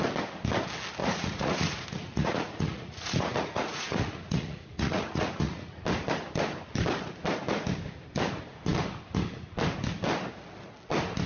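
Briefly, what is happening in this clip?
Fireworks display.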